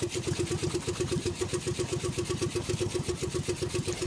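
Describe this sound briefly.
Small outrigger fishing boat's engine running steadily with an even, unchanging note.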